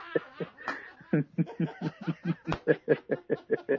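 A person laughing: a long run of quick ha-ha pulses, about five a second.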